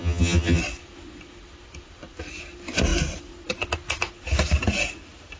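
Soft, scattered clicks and taps of hand cross-stitching: a needle pushed through stamped cross-stitch canvas and floss drawn through, with one sharper click about two and a half seconds in.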